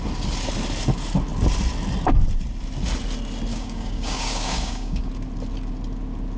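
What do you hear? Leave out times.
Someone settling into a car seat and handling a rustling plastic bag.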